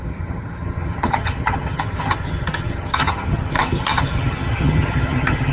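About a dozen light, irregular clicks, starting a little over a second in, from a hand working the controls of a Honeywell gas water heater valve.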